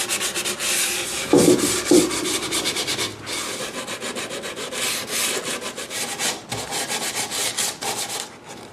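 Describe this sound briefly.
Sandpaper, 220 grit, rubbed by hand in quick back-and-forth strokes along the worn, splintery edges of an oak chair to ease them smooth.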